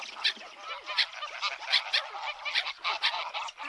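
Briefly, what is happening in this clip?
A flock of light-bellied Brent geese calling, a dense chatter of many short overlapping calls.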